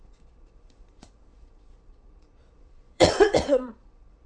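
A person coughing in one short fit of a few coughs about three seconds in. Before it there are only faint ticks from photocards being handled.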